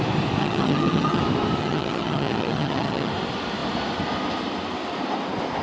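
Kobe Municipal Subway 1000-series electric train running along the track at a station, a steady rumble with a faint whine that slowly fades.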